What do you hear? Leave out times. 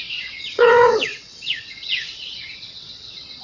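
Birds chirping over a steady high-pitched drone.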